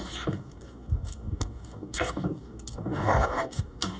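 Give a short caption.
Plastic spoon stirring a thick tomato-sauce pork stew in a metal pan: scattered scrapes and clicks on the pan, with a few longer wet, squelching stirs.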